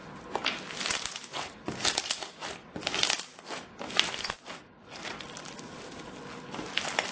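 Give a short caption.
Yellow crunchy foam-bead slime being squeezed and kneaded by hand.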